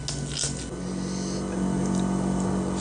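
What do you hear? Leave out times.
Close-up eating sounds: slurping and chewing Indomie goreng instant fried noodles.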